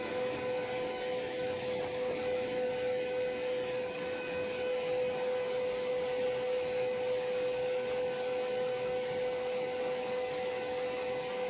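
Four-sided planer moulder running steadily: a loud, continuous machine hum with one strong steady whine over an even noise, with no change in pitch or level.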